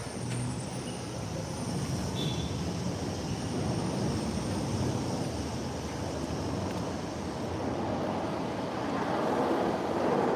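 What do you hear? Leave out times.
Elevated train passing overhead on a steel structure.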